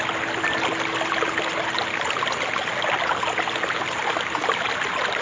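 River water flowing with a steady, dense babble of many small splashes and trickles.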